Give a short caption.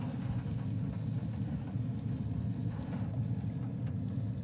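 Smoker running with its lid open: a steady low rumble.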